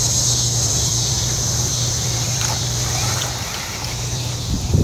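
Steady high-pitched chorus of insects, over a low steady hum. Near the end, loud low rumbling noise breaks in.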